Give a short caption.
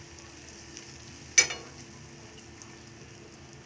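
Jalebis frying in hot oil with a steady sizzle.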